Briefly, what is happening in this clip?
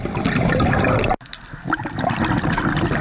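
Scuba regulator underwater: a diver breathing.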